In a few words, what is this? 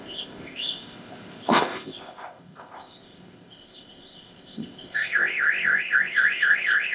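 car alarm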